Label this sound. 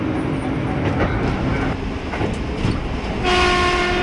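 train horn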